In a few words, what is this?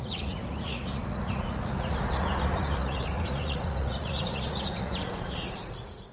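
birds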